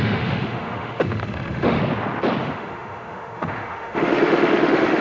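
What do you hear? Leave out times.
Battle sounds of gunfire: a loud gun blast with a long rumbling decay, a few separate shots.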